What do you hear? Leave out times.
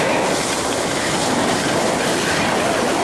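Wind rushing over the camera microphone high on a snow slope: a steady, even noisy rush.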